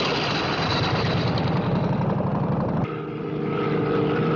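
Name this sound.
engine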